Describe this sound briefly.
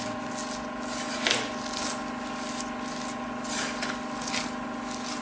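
Plastic spatula stirring and mashing thick cooked rice and horsegram in a non-stick pressure cooker pan, with irregular soft scrapes and squishes as the ground pepper is mixed in. A steady hum runs underneath.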